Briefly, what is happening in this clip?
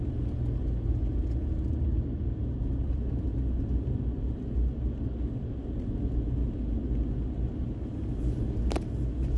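A car driving.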